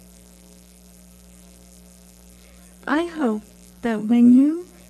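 Steady electrical mains hum with its overtones. A woman's voice starts reading aloud about three seconds in.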